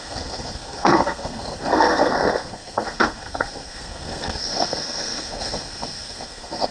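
Handling sounds of metal engine parts and tools: one sharp knock about a second in, then a scraping rustle, and a few lighter clicks and taps.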